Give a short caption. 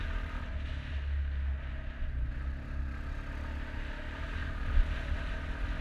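ATV engine running steadily as the quad rides a rough dirt trail, under a heavy low rumble, with short rattles and scrapes from bumps along the way.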